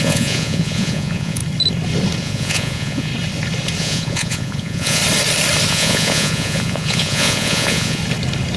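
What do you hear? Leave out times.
Outboard motor of an inflatable boat running steadily at low speed, with indistinct voices of people in the boat now and then, and a few light knocks.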